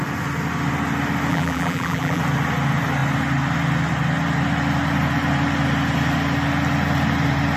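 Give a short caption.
Shantui SD16 crawler bulldozer's diesel engine running steadily under load while it pushes earth.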